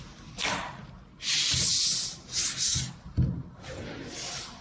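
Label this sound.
roller assembly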